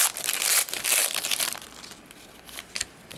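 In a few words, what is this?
foil wrapper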